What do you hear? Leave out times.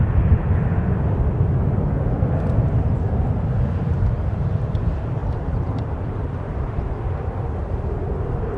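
Boeing 787-8 taxiing with its jet engines at low power, a steady loud rumble, mixed with heavy wind buffeting on the microphone from a strong gusty wind.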